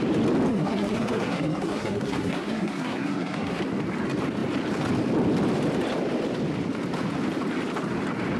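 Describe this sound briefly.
Screechin' Eagle wooden roller coaster train rumbling and clattering over its wooden track, swelling and easing through the turns.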